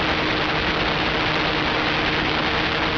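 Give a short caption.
Zagi-type RC flying wing heard from its own onboard camera in flight.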